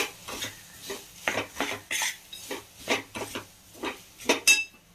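Steel spoon scraping and clinking against a stainless steel kadhai as lumps of jaggery are stirred and broken up to melt, about two strokes a second. A sharper clink rings briefly near the end.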